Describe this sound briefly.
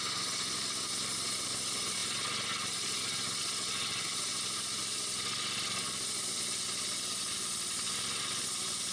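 Homemade portable sawmill.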